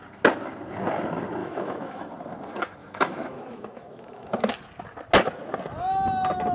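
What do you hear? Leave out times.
Skateboard wheels rolling on asphalt and concrete, broken by sharp clacks of the tail popping and the board slamming down on landings over several tricks.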